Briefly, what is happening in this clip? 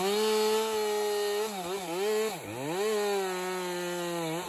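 Husqvarna two-stroke chainsaw running at full throttle while cutting through a fallen spruce trunk. The engine note sags and recovers several times as the chain bogs under load in the cut.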